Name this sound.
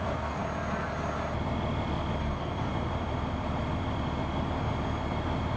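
vehicle engine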